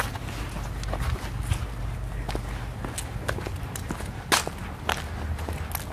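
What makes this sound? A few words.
footsteps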